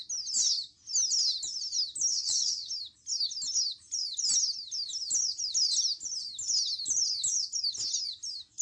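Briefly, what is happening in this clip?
A crowded cage of white-eyes (pleci) chirping together.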